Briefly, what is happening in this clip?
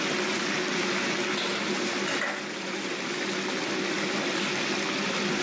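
Soft shell crabs deep-frying in a wok of hot oil, sizzling steadily, with a metal ladle stirring them and clicking against the wok a few times. A steady low hum runs underneath.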